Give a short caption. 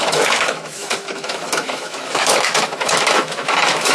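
Gretzky table hockey game in play: the player rods being slid and spun fast, a continuous plastic clatter with sharp clacks as the puck hits the players and the boards.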